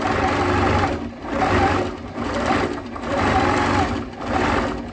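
Longarm quilting machine stitching through a quilt, its needle running fast. The stitching dips briefly about once a second.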